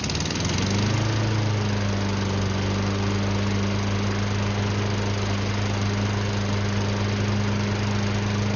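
Mountfield Emperor petrol lawnmower engine pull-started on choke, catching on the first pull and revving up over about a second and a half, then running steadily.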